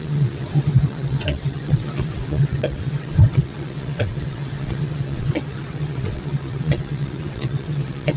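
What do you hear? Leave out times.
Steady low road and engine noise inside a car moving on a wet road, with scattered sharp ticks at irregular intervals, consistent with raindrops striking the windshield.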